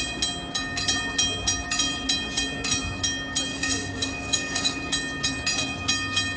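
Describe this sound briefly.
Railroad grade-crossing bell ringing continuously with rapid, even strikes, the crossing's warning that a train is passing.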